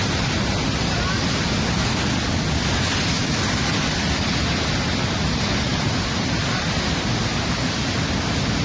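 The South Fork Stillaguamish River in record flood, pouring through a whitewater cascade in a loud, steady, unbroken roar that is heaviest in the low range.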